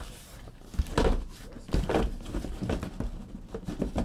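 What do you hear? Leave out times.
Cardboard shipping case being turned over and lifted off the sealed boxes it holds: cardboard rubbing and scraping, with several dull knocks.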